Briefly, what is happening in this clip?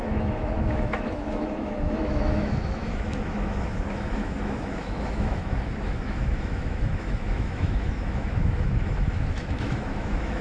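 Steady low rumble of wind buffeting the microphone and tyre noise from a bicycle rolling along tarmac.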